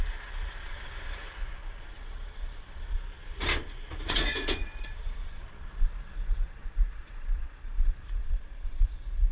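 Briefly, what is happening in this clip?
Uneven low rumbling and thumps, as of wind buffeting the microphone over a running heavy wrecker.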